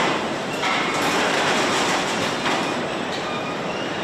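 Roller conveyor carrying aluminium engine blocks on pallets: a steady mechanical rumble, with several sharp metallic clanks and rattles in the first three seconds.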